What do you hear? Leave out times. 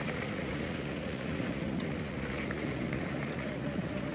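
Riding noise of a mountain bike on a trail: wind rushing over the camera's microphone and tyres rolling, growing steadily louder, with scattered clicks and rattles.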